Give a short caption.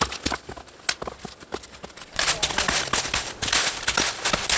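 Wooden poles knocking against each other as they are laid onto a lean-to frame, a few separate knocks.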